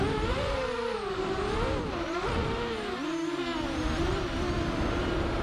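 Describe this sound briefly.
SRD250 V3 Storm racing quadcopter's electric motors and propellers whining.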